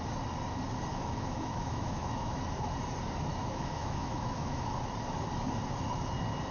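Diamond wire saw running steadily through a granite boulder: an even hiss with a faint, level high-pitched whine.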